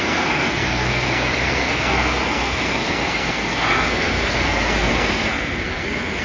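Fast-flowing river in spate: brown floodwater rushing and churning in a steady, unbroken rush of water.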